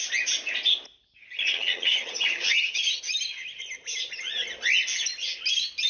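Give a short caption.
A flock of cockatiels chirping and chattering continuously, with a few brief breaks.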